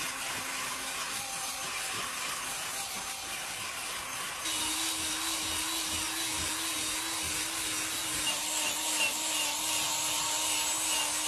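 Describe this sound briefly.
Wet-extraction vacuum running steadily with a motor whine as its hand nozzle is drawn over fabric car-seat upholstery. The pitch and level change abruptly several times.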